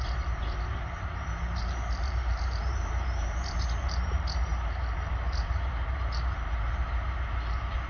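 Low steady rumble of a heavy freight train's two locomotives in the distance, with short high chirps of insects and birds over it.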